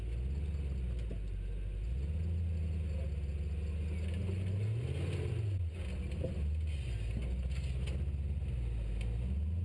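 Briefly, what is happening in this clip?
Off-road 4x4 competition truck's engine revving up and down again and again as it crawls over rocks and concrete.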